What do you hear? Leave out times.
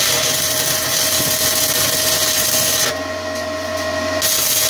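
Stick welding arc from a Forney 100ST welder crackling as 3/32-inch 6013 rods run at 75 amps on 1/8-inch steel plate.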